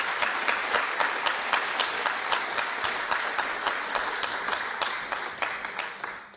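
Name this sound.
audience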